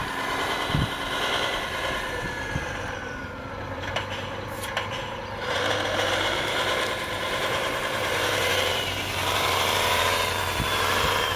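Radio-controlled scale truck crawling over loose shale: its motor and gearbox whine under load, the whine gliding slowly down in pitch, with a few sharp clicks of stones.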